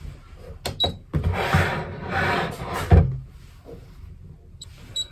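Rustling and rubbing of clothing and fur as a small chihuahua is carried and handled at a counter, with two light knocks about a second in and a thump about three seconds in. Three faint short high beeps come near the end.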